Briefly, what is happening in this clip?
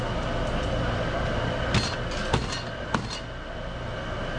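Chinese cleaver chopping filefish into pieces on a plastic cutting board: sharp chops in short runs of two to four strokes with pauses between, over a steady background hum.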